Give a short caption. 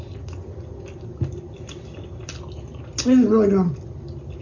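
Close-up chewing and small mouth noises of someone eating a gyro in soft pita bread, over a faint steady low hum.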